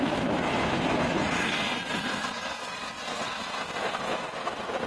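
Steam hissing out of HG-class steam locomotive 2306 at the cylinders, a steady rushing hiss that grows fainter about two seconds in.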